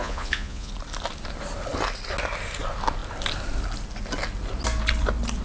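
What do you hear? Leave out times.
A person chewing and biting mouthfuls of sour fermented bamboo-shoot and chicken curry close to the microphone, with irregular soft crunches and wet mouth clicks.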